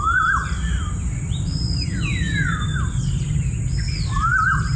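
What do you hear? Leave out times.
Several birds calling in the early-morning chorus.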